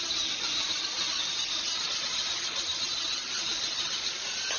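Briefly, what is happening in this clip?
Corded angle grinder with a sanding disc running against a peeled round log, a steady high whine with hiss as it sands the wood surface smooth.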